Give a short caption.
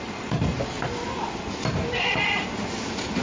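Heavy butcher's knife chopping goat meat on a wooden log chopping block.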